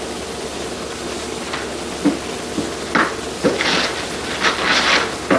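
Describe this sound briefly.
Wrapping paper and tissue paper rustling and crinkling as a gift box is opened.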